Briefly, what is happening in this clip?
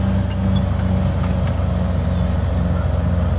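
Heavy tracked earthmoving machines, a Komatsu PC450 excavator and a Cat bulldozer, working with their diesel engines running steadily. Short, high-pitched squeaks come and go over the engine sound.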